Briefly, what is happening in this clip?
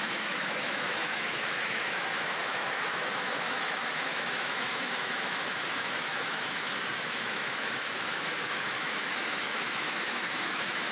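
Electric O-gauge toy trains rolling on three-rail track, a steady rolling rumble and rattle of metal wheels.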